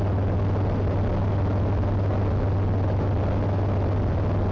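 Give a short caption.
Tecnam P92 Echo Super light aircraft's Rotax flat-four engine and propeller running at a constant cruise setting: a loud, steady, deep drone with no change in pitch.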